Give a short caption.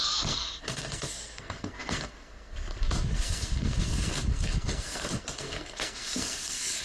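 A cardboard toy box being opened by hand: the lid and cardboard inserts sliding and rustling, with many light taps and knocks as the packaging is handled and a plastic tray is uncovered.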